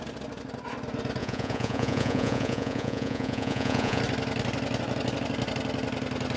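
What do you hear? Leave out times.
Case 446 garden tractor's twin-cylinder engine running steadily through its two upright exhaust stacks.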